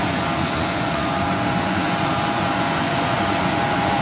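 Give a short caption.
Airbus A330-900neo's Rolls-Royce Trent 7000 jet engines running at taxi power, a steady rumble.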